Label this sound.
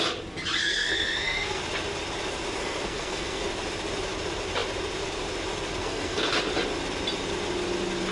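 metal rubbing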